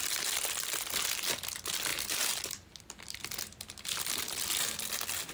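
Packaging crinkling and rustling as it is handled, in stretches with short pauses about two and a half and three and a half seconds in.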